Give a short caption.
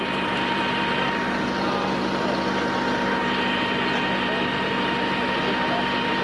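Fire-brigade turntable ladder truck's engine running steadily at a constant speed, with a steady hum and a thin whine held throughout.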